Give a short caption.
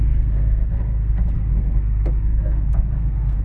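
Truck engine and road noise heard from inside the cab while driving on a gravel road: a steady low rumble with a few faint knocks.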